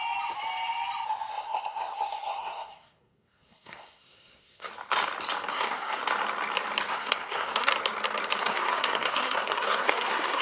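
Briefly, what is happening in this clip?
Many glass marbles rolling and clattering down a wooden marble run and knocking into a pile of marbles at the bottom.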